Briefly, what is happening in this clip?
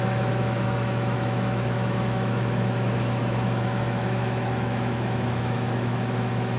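Microwave oven running while it heats a hamburger: a steady low hum with a whirring fan over it.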